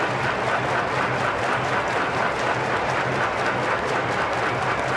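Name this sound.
crowd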